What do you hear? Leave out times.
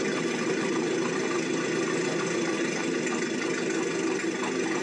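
Steady mechanical engine-like drone running at an even level.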